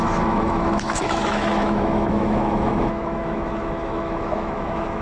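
Mercury outboard motor idling with a steady hum, with a sharp knock about a second in.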